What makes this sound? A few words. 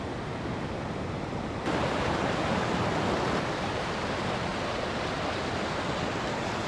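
river rapids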